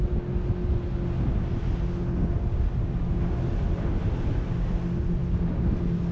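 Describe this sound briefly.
A pontoon boat running at speed under outboard power: a steady low engine hum under heavy wind buffeting on the microphone and water splashing against the hull.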